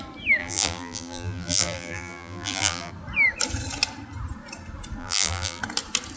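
Dry twigs snapping and clicking as they are broken and gathered by hand: a handful of sharp cracks, roughly a second apart, with a gap and then the loudest one about five seconds in.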